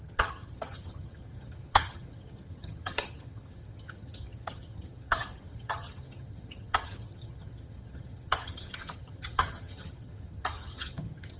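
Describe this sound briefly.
Metal spoon clinking and scraping against a stainless steel mixing bowl while stirring wet, oil-coated chicken pieces.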